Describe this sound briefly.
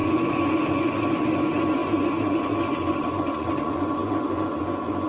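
Pillar drill press running steadily as the bit is fed into a steel knife tang.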